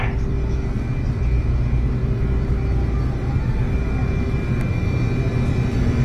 Walgreens on World Listening Day - shopping and recording in Walgreens
walking through Walgreens store, guitar toys display, refrigerator drones, moozak, shoppers, cashiers, World Listening Day, WLD
IL, USA, 18 July 2010